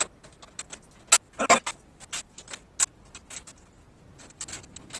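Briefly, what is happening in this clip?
Metal clinks, clanks and short rattles from handling hardware and a steel bracket against a steel cart frame.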